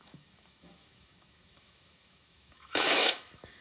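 A Great Dane shaking its head while drooling: one loud, half-second burst of rattling noise about three seconds in, otherwise near-quiet room background.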